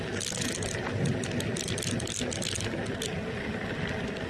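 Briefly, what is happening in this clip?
NIU KQi2 electric kick scooter riding over a gravel road: the electric motor gives a steady whine that wavers slightly with speed, over the rolling rumble of the tyres. Sharp clicks and rattles from the gravel come throughout.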